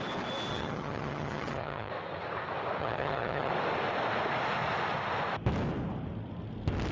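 Dense rumbling roar of a huge fireball explosion, then the noisy crashing of a building being torn down by an excavator. About five seconds in, a sharp bang and a deep rumble of a building demolition, with another sharp bang a second later.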